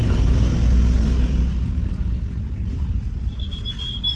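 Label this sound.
vehicle engine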